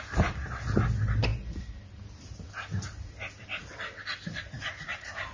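English bulldog panting in short quick breaths, with a few soft knocks and a brief low rumble near the start.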